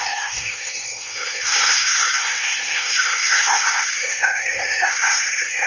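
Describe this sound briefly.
Steady rush and splash of harbour water along the side of a moving ferry, swelling and easing a little.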